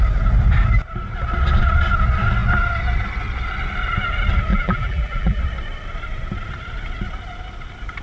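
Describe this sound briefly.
Battery-powered Yamaha Raptor toy ATV's electric motor whining steadily over a low rumble.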